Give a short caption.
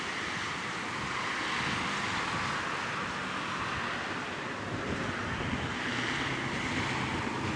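Road traffic going by.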